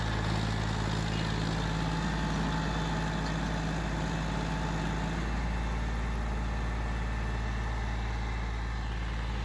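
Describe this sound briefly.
A John Deere tractor's diesel engine running steadily under load as it pulls a loaded trailer through soft mud.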